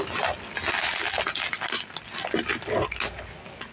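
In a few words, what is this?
gym chalk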